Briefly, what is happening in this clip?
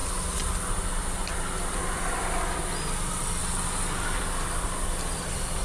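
Vehicle engine running steadily.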